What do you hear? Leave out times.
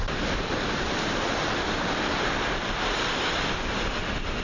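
Sea surf washing and breaking around the waders' legs, with wind buffeting the microphone.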